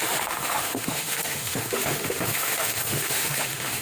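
Shallow mangrove creek water splashing and sloshing as someone wades through it. Several sharp knocks come in the first half or so.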